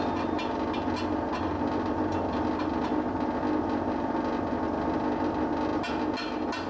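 Rapid hand-hammer taps on the freshly welded crack in a cast-iron drill table, about five strikes a second, clearest at the start and again from about six seconds in. Under the taps runs the steady hum of the stick welder's cooling fan.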